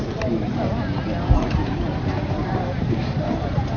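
Indistinct voices in the background, with the soft hoofbeats of horses trotting past on the arena's sand footing and a few light clicks.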